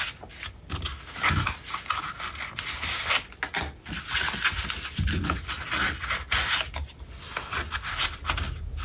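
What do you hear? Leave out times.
Rustling and scraping of an oil-finish tin cloth and nylon wallet being handled, with plastic cards slid into its slots, in many short irregular scratches and clicks.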